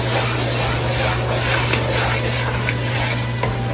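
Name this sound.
stirring pot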